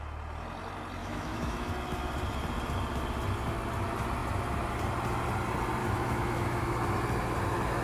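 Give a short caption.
Small electric motor of a homemade mini water pump running with a steady hum.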